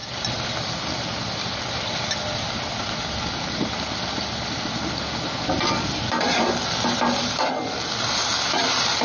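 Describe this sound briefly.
Ground beef and onions sizzling steadily on a Blackstone flat-top griddle.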